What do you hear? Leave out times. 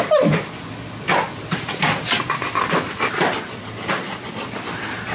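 Dogs vocalizing, an Alaskan malamute and a small dog.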